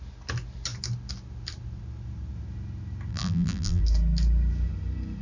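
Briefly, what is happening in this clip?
Keys tapped one at a time on a Logitech computer keyboard's numeric keypad, in uneven clicks, entering figures into a calculator.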